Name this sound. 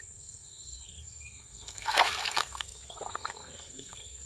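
water splash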